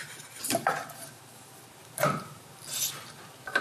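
Allen key clicking and knocking against a cap screw and metal as a holster is fastened to a CNC router's spindle mount: a few sharp clicks about a second in, two seconds in and near the end, with a short scrape around three seconds.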